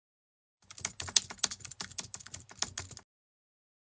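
Rapid, irregular clatter of keyboard typing, a quick run of key clicks lasting about two and a half seconds that starts just under a second in and stops abruptly.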